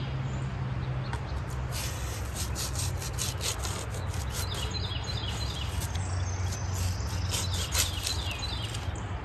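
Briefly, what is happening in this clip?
Serrated bread knife sawing through hardened expanding foam on a 3D foam deer target.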